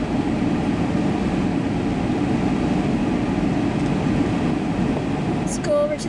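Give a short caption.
Steady low hum inside a car cabin as the car moves slowly.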